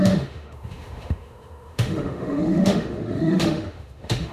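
Great Dane giving excited growling vocalizations in several short bursts, with a few sharp thumps as it rears up and bounces.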